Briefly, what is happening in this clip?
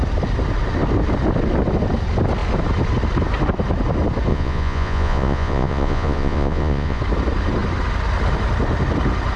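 Honda Africa Twin's twin-cylinder engine running steadily as the bike rides along a dirt and gravel forest track, with tyre and wind noise mixed in.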